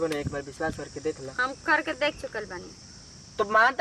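Speech, a man talking with a short pause near the end, over a steady high-pitched chirring of insects.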